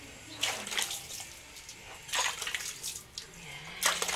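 Water splashing in three short bursts as a small dog is washed by hand, wet fur being rubbed and soaked.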